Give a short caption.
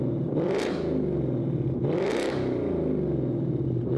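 2024 Ford Mustang GT's 5.0-litre Coyote V8, breathing through an H-pipe with the mufflers and resonators deleted and dual 4-inch stainless tips, revved hard while parked. It gives about ten quick blips, each rising in pitch and falling back, loud throughout.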